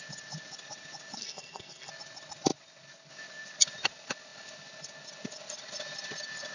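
Scissors cutting through cloth along a chalk line: a quiet run of small snipping clicks, with a few sharper clicks around two and a half and three and a half seconds in.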